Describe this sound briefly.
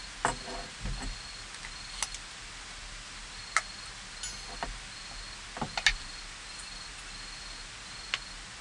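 Scattered metal clicks and clunks of a portable gas stove being handled and set up, its metal burner head and pot supports knocking against each other and on a wooden table.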